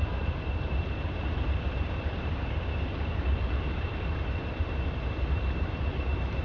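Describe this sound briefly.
Diesel locomotive engine running steadily, with a deep throb and a steady high-pitched whine above it.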